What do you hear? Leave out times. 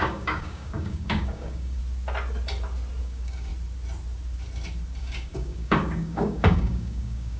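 Metal clicks and knocks of a stop bolt and its locknut being turned by hand under a cast-iron bandsaw table, setting the table's level stop.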